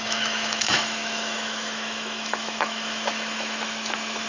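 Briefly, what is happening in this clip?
Steady hum from the idle Creality Ender 3 3D printer's fans, with a few light plastic clicks and taps as the freshly printed clamp is popped off the print bed and handled.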